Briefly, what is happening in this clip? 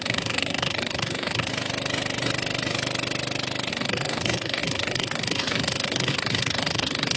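A small wooden motorboat's engine running steadily at one speed while under way, with the hiss of water rushing past the hull.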